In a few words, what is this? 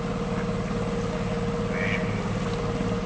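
duck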